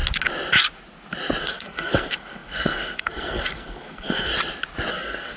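Footsteps crunching on a dirt and stone trail at a steady walking pace, with the hiker's breathing, and one sharp scrape a little under half a second in.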